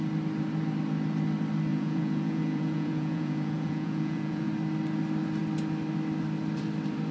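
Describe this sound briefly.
Cabin noise of a Boeing 747-400 climbing out after take-off: the steady drone of its General Electric CF6-80C2 turbofan engines and airflow heard from a window seat, with several steady low hums.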